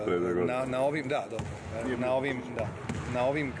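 A man talking in a large, echoing sports hall, with a few sharp knocks of a basketball bouncing on the court in the background.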